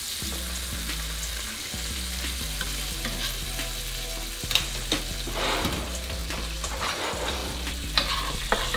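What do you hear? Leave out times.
Floured meat frying in butter in a pan on a gas range, sizzling steadily.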